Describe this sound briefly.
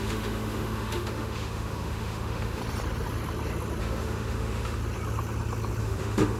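Diesel engines of a small dump truck and a small crawler bulldozer running steadily as the loaded truck raises its tipper bed and dumps wet soil.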